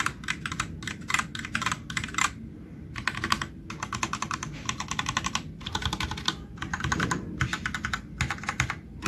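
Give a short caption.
Typing on a Tecware B68 65% mechanical keyboard with stock Gateron Brown tactile switches and PBT keycaps, neither lubed nor modded.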